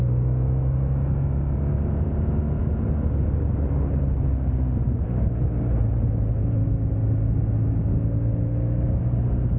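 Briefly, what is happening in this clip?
BMW R 1200 GS Rallye's flat-twin boxer engine running under way, its pitch rising and falling several times with the throttle.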